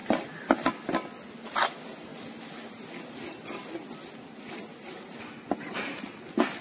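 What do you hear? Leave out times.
Metal ladle scraping and knocking against a metal kadai as fried clams and coconut pieces are stirred in it, with irregular sharp taps throughout.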